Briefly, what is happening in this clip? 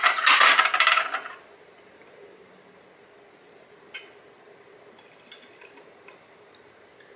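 Glass and metal clinking and tapping as a small stainless steel funnel, an amber glass bottle and a glass graduated cylinder are handled.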